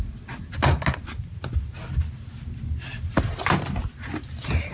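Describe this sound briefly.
Irregular knocks, thuds and rustling as a dog plays roughly up against a handheld phone.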